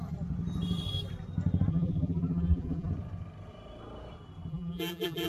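Street traffic: a motor vehicle's engine passes close, loudest about one and a half seconds in. Near the end a vehicle horn gives three quick beeps.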